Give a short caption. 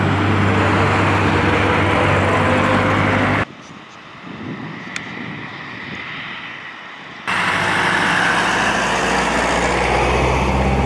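Road traffic: tyre and engine noise from cars and heavy lorries on a highway, with a low steady lorry-engine hum in the later part. The sound changes abruptly several times between segments.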